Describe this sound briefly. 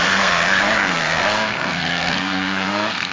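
Motocross bikes' engines revving up and down as the riders pass through a corner, several engines overlapping.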